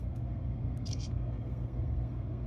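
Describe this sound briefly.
Steady low running rumble heard inside a Tokaido Shinkansen car rolling slowly through a depot.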